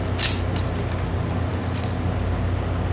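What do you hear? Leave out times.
Plastic action-camera mount parts clicking and clattering as they are handled and fitted together.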